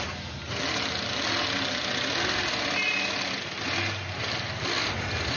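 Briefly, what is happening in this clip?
Multi-needle industrial sewing machine running steadily, stitching a thick belt strip fed through a folder attachment.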